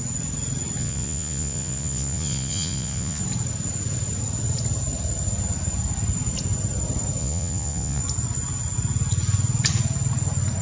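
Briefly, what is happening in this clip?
Steady, high-pitched drone of insects over a low rumble.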